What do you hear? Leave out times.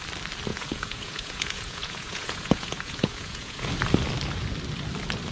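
Rain falling on a puddle and wet leaves: a steady hiss with separate drops landing sharply in the water at irregular intervals.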